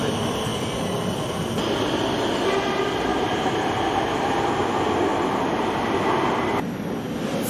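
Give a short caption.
Bombardier-built Rotterdam metro trains in underground stations: steady rumble and wheel-on-rail noise, with an electric motor whine that falls slowly in pitch as a train slows into the platform.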